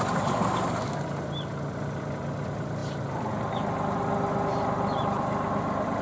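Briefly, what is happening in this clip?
Kubota B2441 compact tractor's three-cylinder diesel engine running steadily at low revs, its tone unchanging.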